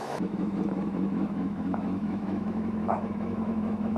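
Pressure-washer spray hissing against a motorbike, cut off about half a second in, leaving a steady low machine hum.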